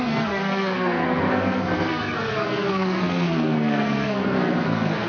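Several small two-stroke minimoto engines racing close by, their overlapping high-pitched whines falling as the bikes slow into a corner, then rising again as they accelerate out near the end.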